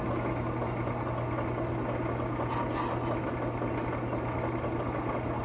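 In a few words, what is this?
bandsaw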